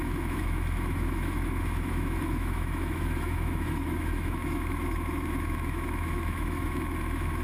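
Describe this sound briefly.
Motorcycle riding steadily at cruising speed: an even engine drone mixed with loud wind rush on the microphone, with no gear changes or revving.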